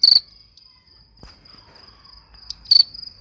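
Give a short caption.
Cricket chirping close by.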